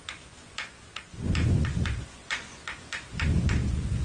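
Chalk writing on a blackboard: a scatter of sharp, light taps as the chalk strikes the board, with three duller, lower strokes of about half a second each in between.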